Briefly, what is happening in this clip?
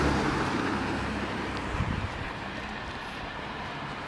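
Cars passing one after another on a wet road, tyre noise swelling and fading with each one.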